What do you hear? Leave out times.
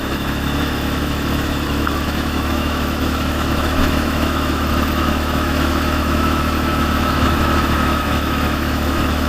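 ATV engine running steadily while riding over a field, heard close from the machine the camera is mounted on.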